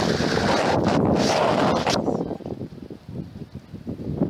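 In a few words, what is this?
wind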